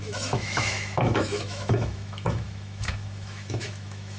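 Kitchen knife cutting salmon fillet on a wooden cutting board: about half a dozen short, irregular knocks of the blade against the wood, over a steady low hum.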